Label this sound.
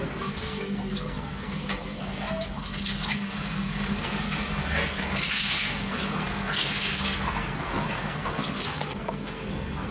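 water tap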